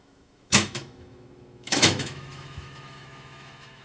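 Jukebox mechanism clunking twice, about a second apart. After the second clunk a steady low hum sets in as the machine runs.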